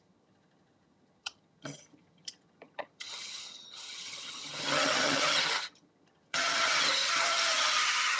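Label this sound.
power drill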